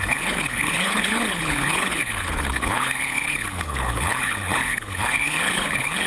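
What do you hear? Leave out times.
Small two-stroke engine of a 1/5-scale gas RC buggy, heard close up from on board, revving up and down over and over as the car is driven hard around a dirt track.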